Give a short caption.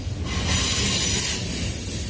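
Covered hoppers and tank cars of a Union Pacific manifest freight train rolling past at close range.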